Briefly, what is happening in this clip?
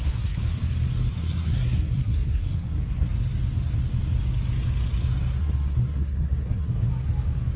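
The 2005 Valtra T150's 6.6-litre six-cylinder diesel engine idling steadily, a deep even drone.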